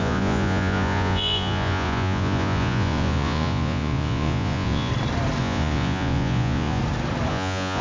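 Steady rumble of street traffic, with short high beeps about one and a half seconds in and again near the end.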